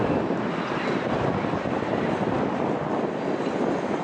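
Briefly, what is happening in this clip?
Steady outdoor wash of wind on the microphone and passing road traffic, an even rushing noise with no distinct events.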